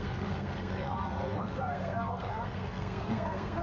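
Loud live concert sound over a stage PA: a steady low drone, with a pitched sound swooping up and down several times from about a second in.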